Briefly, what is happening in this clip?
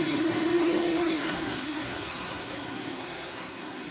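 Portable carpet extraction machine running.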